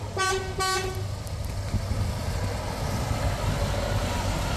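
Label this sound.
truck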